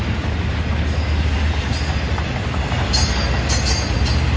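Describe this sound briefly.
Norfolk Southern intermodal freight train's double-stack container well cars rolling past: a steady, loud low rumble of steel wheels on the rails.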